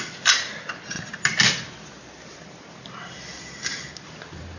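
Four light clicks and knocks of a graphics card's circuit board and bracket being set down onto its backplate, the loudest about one and a half seconds in, followed by faint handling.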